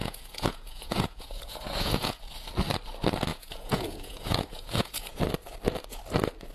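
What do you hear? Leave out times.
A person biting and chewing a packed lump of crushed ice.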